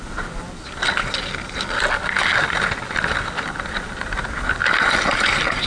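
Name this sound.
scraping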